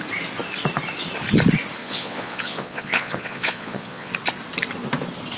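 Close-up eating sounds of ripe mango: wet smacking and sucking clicks as the flesh is bitten and scraped off the peel, with one heavier low thump about a second in.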